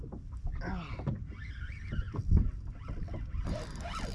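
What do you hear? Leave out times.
Low wind and water rumble with scattered small clicks and knocks from rod and reel handling on the boat.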